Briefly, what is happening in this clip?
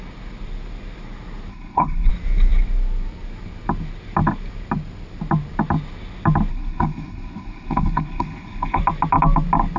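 Chairlift chair creaking and knocking as it rides up the cable: irregular sharp clicks and knocks throughout.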